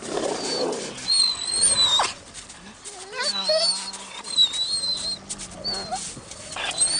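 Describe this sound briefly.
Gray wolves squabbling at a carcass: rough bouts of snarling and growling, broken by repeated high, wavering whines and squeals.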